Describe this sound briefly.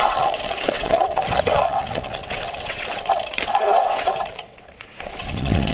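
Bicycle rolling over a rough gravel and rock trail, heard through a camera mounted on the bike.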